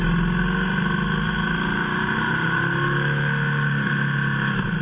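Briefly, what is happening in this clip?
Motorcycle engine running at road speed, with steady wind rush.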